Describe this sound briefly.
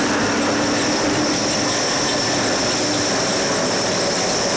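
Heavy diesel engines of a Cat 992C wheel loader and a Cat 777 haul truck running steadily under work.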